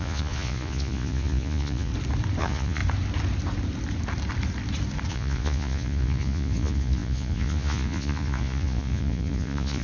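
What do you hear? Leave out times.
Tesla Model S creeping backwards and turning slowly on an asphalt driveway under Summon, its electric drive giving little more than a low steady rumble of tyres and wind.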